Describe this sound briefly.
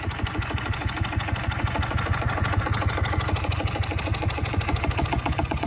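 Chinese SD1110 single-cylinder horizontal diesel engine running with a fast, even chugging. Its loudness swells and eases a few times as its hand speed-control lever is moved.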